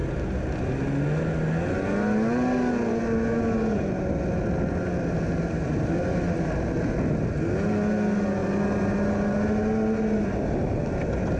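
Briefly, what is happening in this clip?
Snowmobile engine running while the sled is ridden, its pitch repeatedly rising and falling as the throttle is opened and eased off.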